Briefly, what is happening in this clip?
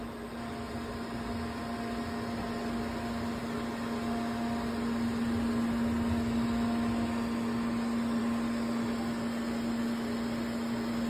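MultiCam 3000 CNC router running: the spindle whines steadily while milling a relief sign, over the steady rush of the vacuum hold-down.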